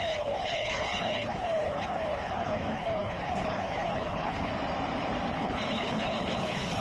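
Siren of an approaching convoy escort: a falling tone repeated about twice a second, fading away after about four seconds. Underneath is a steady rush of road traffic as the convoy's cars come closer.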